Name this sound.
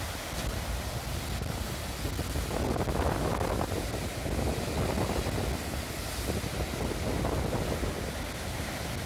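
ocean waves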